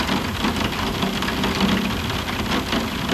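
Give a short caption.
Moderate summer rain falling on a roof window: a steady, dense stream of small drop impacts ticking on the pane.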